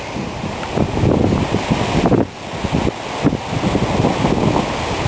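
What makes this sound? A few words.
wind noise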